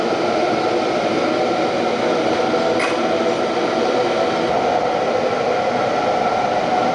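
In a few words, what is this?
spray can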